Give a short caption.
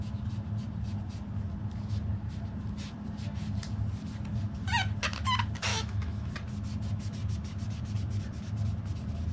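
Cloth wiping a fishing rod, a run of short rubbing strokes over a steady low hum.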